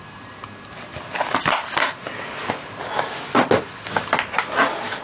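Plastic shrink-wrap being torn and pulled off a DVD case, crinkling irregularly, with a few sharp plastic clicks as the case is handled.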